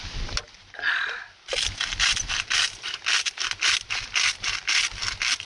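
A hand-twisted pepper grinder being turned to season a steak, grinding in short rapid strokes about four or five a second, starting about one and a half seconds in. Before that, a swig from a beer can.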